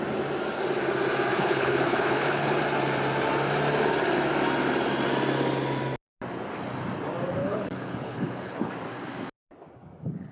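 Road traffic on a slushy, snow-covered street: a vehicle engine running steadily over road noise. The sound cuts out abruptly twice, and after the second cut, near the end, it is much quieter.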